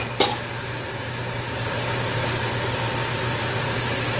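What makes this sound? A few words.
wok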